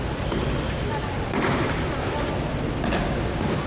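Three sharp slaps of hand on skin, a sumo wrestler slapping his own body during the pre-bout ritual. The loudest comes about one and a half seconds in with a short echo, and two weaker ones follow near the end, over the steady murmur of the arena.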